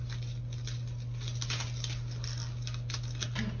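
Plastic cling wrap crinkling and crackling in a string of short, irregular rustles as it is stretched over plates of food, over a steady low hum.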